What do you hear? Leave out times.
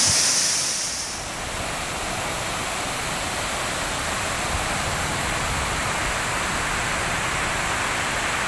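Water rushing over a dam's overflow wall in a wide cascade, a steady loud wash of noise.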